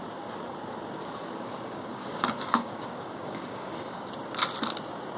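Small plastic clicks and taps from handling tiny fairy-light bulbs, coming in three pairs a few seconds apart, over a steady background hiss.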